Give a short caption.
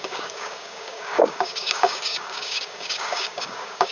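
Dry-erase marker writing on a small whiteboard: faint scratchy strokes and light taps of the tip, coming in irregular stop-start clusters.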